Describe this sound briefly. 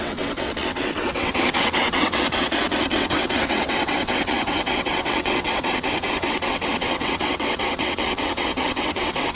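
Spirit box sweeping through radio frequencies.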